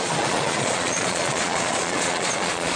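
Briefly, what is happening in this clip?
Freight cars of a Norfolk Southern manifest train (tank cars, a gondola, a covered hopper) rolling past: a steady rumble and rattle of steel wheels on the rails, with a faint high wheel squeal.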